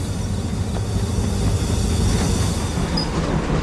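Freight train wagons rolling along the track: a steady, continuous rumble of wheels and cars.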